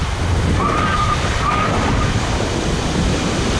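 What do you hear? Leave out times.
Airflow buffeting the action camera's microphone during paraglider flight: loud wind noise that swells and drops in gusts.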